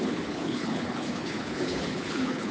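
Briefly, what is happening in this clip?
Steady rumble of city traffic carried into a pedestrian underpass beneath a wide street, echoing off the concrete, with faint distant voices.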